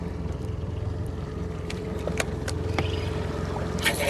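Boat's outboard motor running steadily at low speed, a low hum with a steady tone over it, and a few sharp clicks from the fishing gear on the deck.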